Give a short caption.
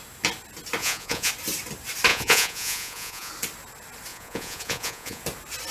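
Putty knife dabbing and spreading drywall joint compound (sheetrock mud) onto a wall for a heavy hand texture, in many short, irregular scrapes and slaps, with the knife now and then scraped against the metal mud pan to reload.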